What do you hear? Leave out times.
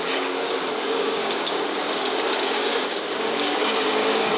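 In-cabin sound of a 1983 Audi Quattro Group B rally car's turbocharged five-cylinder engine at racing speed on a snowy stage. The engine note climbs and drops with throttle and gear changes.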